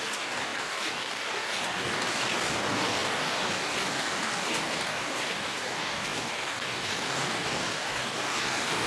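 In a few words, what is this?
ocean waves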